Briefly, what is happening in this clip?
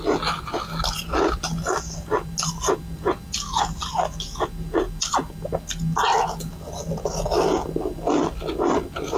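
Crushed ice being bitten and chewed close to a clip-on microphone.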